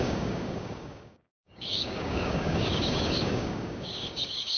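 Outdoor ambience: a steady rushing noise with birds chirping in quick repeated bursts. It fades out about one and a half seconds in, drops to silence for a moment, then comes back with more chirping.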